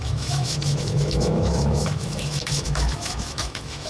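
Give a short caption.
Spatula stirring and scraping a thick, wet batter around a steel bowl, with scattered light clicks.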